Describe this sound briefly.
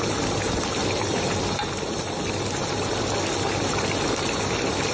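Thick red sauce with minced meat and sausage simmering in a wok, a steady bubbling crackle.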